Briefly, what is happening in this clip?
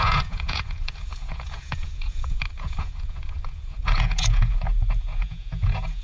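Footsteps crunching and scuffing through dry leaf litter and twigs, coming in irregular bursts with a few sharp snaps, over a steady low rumble.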